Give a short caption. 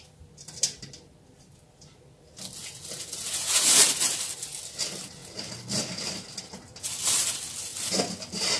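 Kitchen scissors snipping dried shredded squid.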